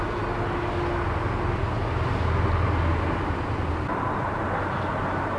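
Fish being let go by hand in shallow pond water, the hand splashing briefly at the surface about two and a half to three and a half seconds in. Under it runs a steady low rumble, which eases about three and a half seconds in.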